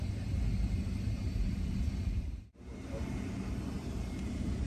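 Steady low rumble of a Boeing 757's jet engines and cabin, heard from inside while the airliner taxis. About two and a half seconds in it drops out for a moment, then resumes.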